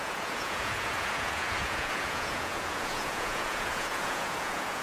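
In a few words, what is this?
noise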